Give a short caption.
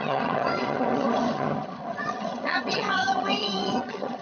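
Indistinct chatter of children's voices.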